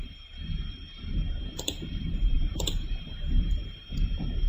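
Two computer mouse clicks about a second apart, over a low rumbling background noise.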